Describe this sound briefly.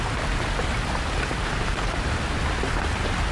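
Heavy rain falling steadily on a canvas tent.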